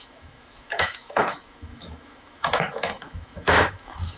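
A handful of sharp clicks and knocks from hands handling things on a workbench, the loudest near the end.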